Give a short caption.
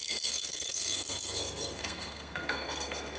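Plastic and stainless-steel bowls and trays being set down one by one on a stack, clinking and clattering in short separate knocks.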